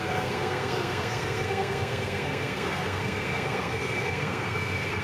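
Steady loud hum and hiss of an indoor play hall, with a constant thin high tone and faint, distant children's voices.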